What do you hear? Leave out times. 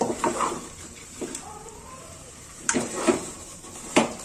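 Wooden spatula stirring and scraping dalia and vegetables as they roast in an open pressure cooker, with irregular scrapes and a few knocks against the pot. A faint sizzle runs underneath.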